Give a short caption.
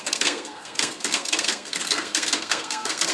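Hailstones and heavy rain clattering against a window and its sill: a dense, uneven rattle of many small hits.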